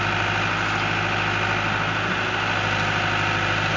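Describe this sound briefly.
Diesel engine of an Escorts Powertrac 4455 tractor carrying a loader backhoe, running steadily at an even speed with a constant low hum.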